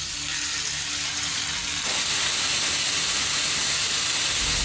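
Salmon steak sizzling in hot oil in a frying pan: a sudden hiss as it is laid in, growing louder about two seconds in and holding steady, then stopping just before the end.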